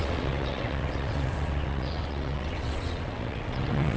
黃厝, Lieyu Township - Small village
Birds singing, Small village, Construction Sound
Zoom H2n MS +XY
福建省, Mainland - Taiwan Border